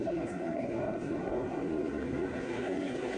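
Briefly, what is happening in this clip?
Engines of several 500 cc kart cross buggies racing, revving up and down with wavering pitch, several at once.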